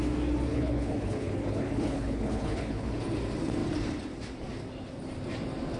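Scania K230UB city bus running under way, heard from inside the cabin: a steady low diesel drone with a held whine. It eases off in loudness about four seconds in, then builds again.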